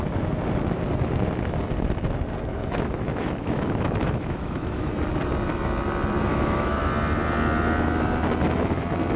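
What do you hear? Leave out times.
A 2015 Yamaha R1's crossplane inline-four engine running at riding speed. Its pitch rises and falls as the throttle is rolled on and off through the bends. Heavy wind rush buffets the microphone throughout.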